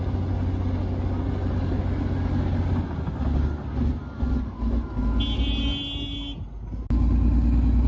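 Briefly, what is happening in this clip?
Komatsu D85EX bulldozer's diesel engine running hard, a heavy low drone with a faint high whine that rises and falls.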